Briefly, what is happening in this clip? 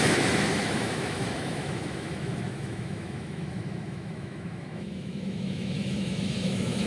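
CRRC KCIC400AF high-speed electric trainset passing at speed.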